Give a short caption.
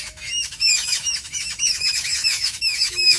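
A flock of small birds chirping and chattering in a dense, unbroken chorus of quick high chirps.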